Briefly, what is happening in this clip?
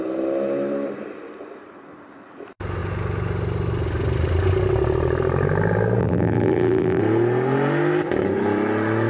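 Seat Mii's 1.0-litre three-cylinder engine revving and pulling away, its pitch rising and falling several times.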